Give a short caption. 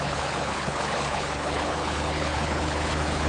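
A boat's outboard motor running steadily, its pitch shifting slightly a few times as the throttle changes, with a constant rush of wind and water.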